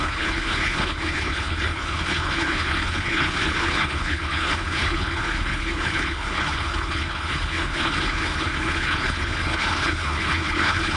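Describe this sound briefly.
Single-engine Cessna's piston engine and propeller running steadily in flight, heard from outside the cabin with wind rushing over the microphone.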